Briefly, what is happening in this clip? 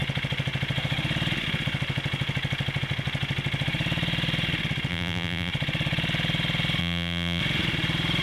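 A vehicle engine running steadily while driving through a flooded street, with traffic and water splashing swelling and fading several times.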